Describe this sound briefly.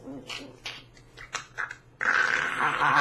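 A man's drawn-out, wavering groan of frustration, muffled by the hands over his face.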